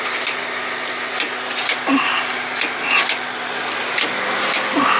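Fuel priming pump on a freshly rebuilt Caterpillar 3406E diesel being worked to push fuel through the filter before the first start. It clicks sharply in repeated strokes, often two clicks about half a second apart, roughly once a second, over a faint steady hum; the engine is not yet running.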